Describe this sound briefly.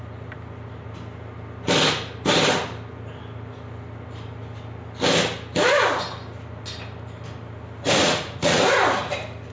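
A 2012 Hyundai minivan engine idling with a steady low hum. Over it come about a dozen short bursts of rushing air, often in pairs, as the throttle is blipped and air is drawn through the uncovered throttle body.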